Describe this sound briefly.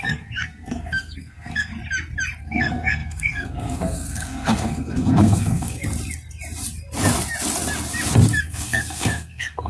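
Chickens clucking.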